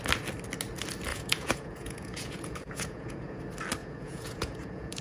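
Clear plastic sleeves of a small ring binder rustling and crinkling as its pages are handled and turned, with scattered light clicks.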